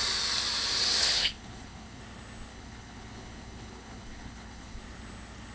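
Sub-ohm vape, a Velocity rebuildable dripping atomizer with a 0.22-ohm coil at 60 watts and its airflow fully open, being drawn on: a steady hiss of air through the atomizer for about a second and a half, then it stops.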